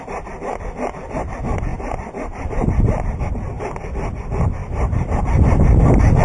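Small hand pruning saw cutting through a green hickory branch in fast, even back-and-forth strokes, growing louder near the end.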